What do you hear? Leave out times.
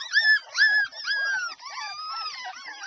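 A litter of two-and-a-half-week-old Airedale puppies crying while they nurse: many short, high-pitched squeaks and whimpers overlapping in a dense chorus.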